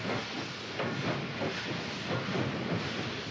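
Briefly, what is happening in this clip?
Steam-hauled train passing close by, its wheels clattering over the rail joints in a fast, steady rhythm with a hiss of steam.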